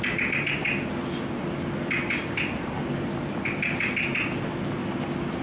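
Male common blackbird giving an excited alarm call of short, sharp chinking notes in three quick bursts of three to five notes. A steady low hum runs underneath.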